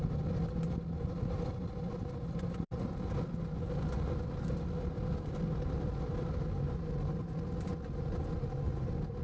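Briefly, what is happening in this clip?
Steady drone of a moving vehicle, road and engine noise with a constant hum.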